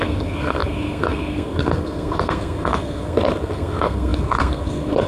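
Crunchy chocolate being bitten and chewed close to the microphone: a string of sharp crunches, about two a second.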